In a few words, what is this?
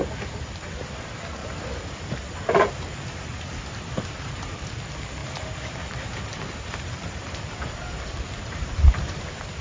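rooster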